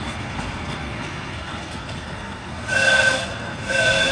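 Narrow-gauge park locomotive running with a steady rumble, then blowing its whistle: a short blast about three seconds in, followed by a longer one that begins near the end.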